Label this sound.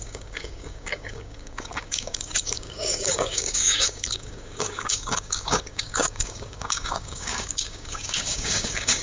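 chewing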